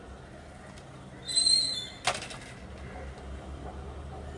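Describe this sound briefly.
Plastic blister packaging being handled and opened to free a pair of long metal tweezers: sharp clicks and crackles of stiff plastic.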